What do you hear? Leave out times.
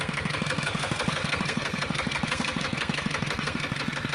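Single-cylinder Kubota RT140 diesel of a walk-behind tractor running with a rapid, even chugging beat while it drives the iron cage wheels through mud.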